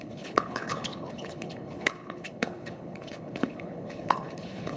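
Pickleball rally: hard paddles hitting the hollow plastic ball in a string of sharp pops about a second apart, five main ones with fainter taps between.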